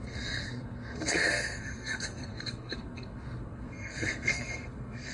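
Aluminium foil over a cat's food plate crinkling and rustling as a cat eats from it, with one sharp, louder crackle about one and a half seconds in and softer rustles after.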